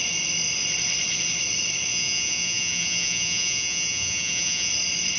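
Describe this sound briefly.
Steady night chorus of crickets and katydids (cha chas) singing together.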